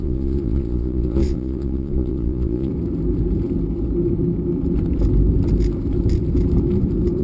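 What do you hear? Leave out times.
Bicycle riding on an asphalt road: steady wind noise on the microphone and tyre rumble, opening with a brief buzzing hiss.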